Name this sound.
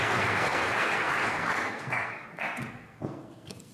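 audience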